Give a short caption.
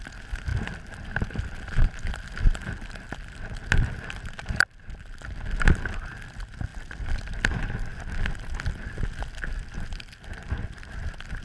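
Wind buffeting the action-camera microphone while skis run through snow on a descent, a low rumbling roar with several louder thumps and a steady high tone underneath.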